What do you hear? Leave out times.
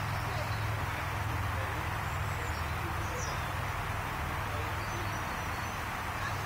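Outdoor garden ambience.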